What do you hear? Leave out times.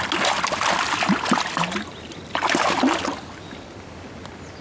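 Water splashing and sloshing in the shallows as a hooked brown trout thrashes and is grabbed by hand. There is a long burst of splashing.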